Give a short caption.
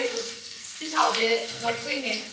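A woman talking, over a steady background sizzle of food frying in a wok.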